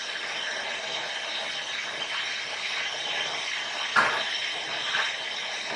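Vegetable soup being stirred in a large aluminium pot on a gas burner, under a steady hiss, with a sharp knock of the spoon against the pot about three and a half seconds in and a lighter one a second later.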